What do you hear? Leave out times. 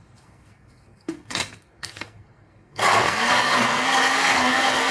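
Electric countertop blender grinding falsa berries with sugar and water. A few clicks come as the lid is pressed on.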